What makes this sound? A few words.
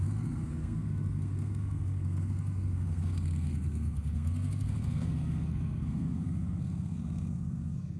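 race car engine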